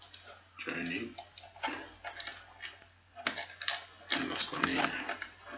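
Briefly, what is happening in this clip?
Computer mouse clicking, a scattering of sharp short ticks, among low, indistinct speech, over a steady low hum.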